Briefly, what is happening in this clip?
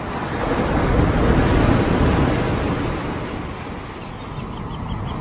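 Ocean surf.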